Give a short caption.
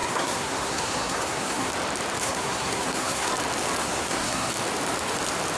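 Steady rushing water noise throughout.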